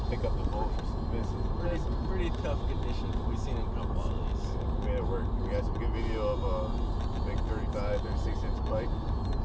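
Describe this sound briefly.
Steady low road and engine noise inside a moving car's cabin, with quiet voices talking under it.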